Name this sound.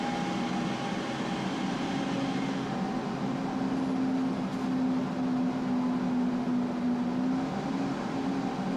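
computer fan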